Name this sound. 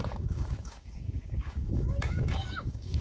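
shovel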